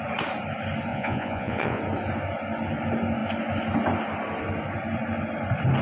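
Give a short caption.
Hitachi Zaxis 110 excavator running steadily, with several sharp knocks as it works.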